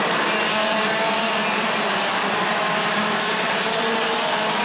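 Several 125cc two-stroke TaG racing kart engines running hard. Many engine notes overlap, rising and falling in pitch as the karts accelerate and lift.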